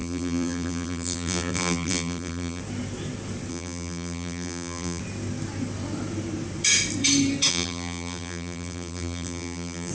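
Restaurant dining-room ambience: a steady low hum under faint background conversation, with two brief clusters of sharp clinks from tableware, about two seconds in and again about seven seconds in.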